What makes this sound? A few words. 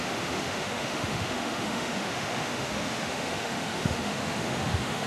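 waterfall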